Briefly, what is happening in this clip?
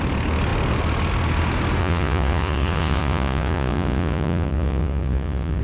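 Go-kart engine running hard under the driver's seat.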